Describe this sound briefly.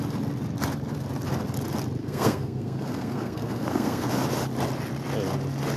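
Plastic bag of shredded-bark mulch being emptied onto a pile: the plastic crinkles and the mulch slides out, with several short sharp rustles, over a steady low hum.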